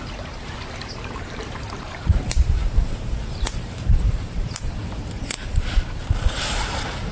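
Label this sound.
twigs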